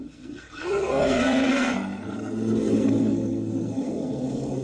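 An Asian elephant gives a loud, harsh, noisy trumpeting call about a second in, lasting about a second. Low, sustained brass notes of a film score come in beneath it around the two-second mark.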